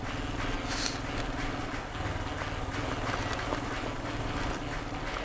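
Royal Enfield Himalayan's single-cylinder engine running at a steady pace while the motorcycle rides over a loose gravel road, with an even noise of tyres and wind over the engine note.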